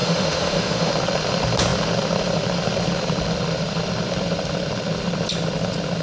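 Electric kettle heating water: a steady low hum and hiss. Two light clicks sound about one and a half and five seconds in.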